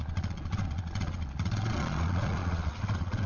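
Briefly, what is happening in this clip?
Honda Rancher 420 ATV's single-cylinder four-stroke engine running under load as the ATV is driven and pushed up out of a creek.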